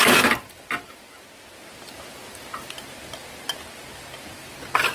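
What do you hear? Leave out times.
Eating utensils clicking against bowls: a spoon and chopsticks tapping and scraping on dishes.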